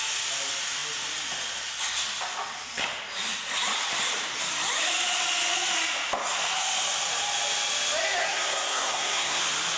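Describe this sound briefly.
Radio-controlled monster truck driving and tumbling on a concrete floor, with knocks early on.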